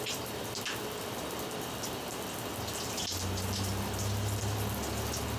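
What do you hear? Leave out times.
Water running and dripping, a steady splashing hiss with many scattered sharp drip-like ticks.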